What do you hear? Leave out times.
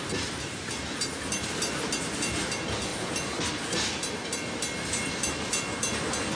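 Freight train of tank cars rolling through a grade crossing, wheels rumbling and clacking over the rails, with the crossing bell ringing steadily throughout.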